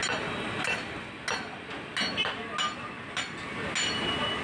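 Butcher's cleaver chopping beef on a wooden stump block: a steady run of sharp chops, about two a second.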